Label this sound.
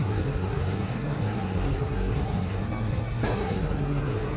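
heavy vehicle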